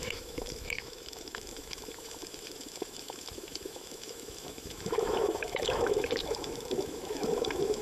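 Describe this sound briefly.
Underwater sound picked up by the filming camera: a steady faint hum with water noise, broken by loud sharp clicks in quick clusters.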